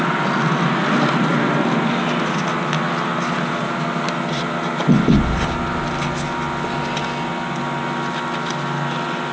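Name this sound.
machine hum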